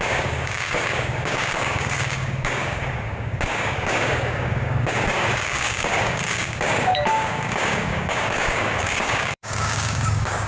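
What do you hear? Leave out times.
Aerial fireworks launching and bursting overhead: a rapid, continuous run of bangs and crackles.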